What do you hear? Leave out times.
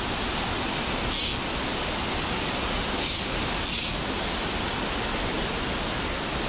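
Mountain stream water rushing steadily.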